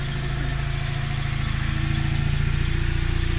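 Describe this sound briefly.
Invacar Model 70's air-cooled Steyr-Puch flat-twin engine idling steadily while warming up after a cold start, with the choke just turned off.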